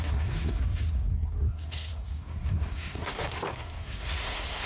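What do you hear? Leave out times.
Large, browned zucchini leaves rustling and crackling as they are pulled and cut off the plant, in irregular bursts with short sharp crackles.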